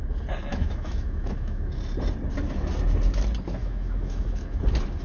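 Ford Transit van's engine running with road noise, heard from inside the cab while driving and changing gear, with light jingling and rattling clicks over the low rumble.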